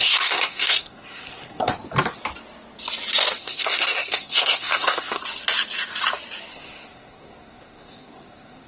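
A stiff paper envelope rustling and crinkling as it is handled and bent while embossing powder is put on and tipped off it, in a string of short rustles over about seven seconds.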